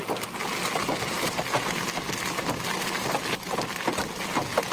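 Hailstones pelting a car's bodywork and windscreen, heard from inside the car: a dense, continuous clatter of many sharp hits.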